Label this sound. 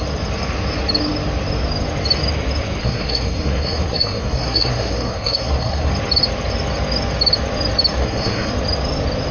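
crickets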